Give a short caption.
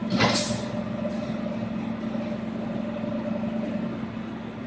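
Fence mesh bending machine running with a steady hum, broken by three short, loud hissing bursts.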